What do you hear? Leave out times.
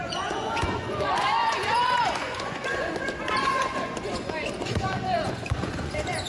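A basketball being dribbled on an indoor court during a game, bouncing repeatedly, with voices of players and spectators calling out over it in a large echoing hall.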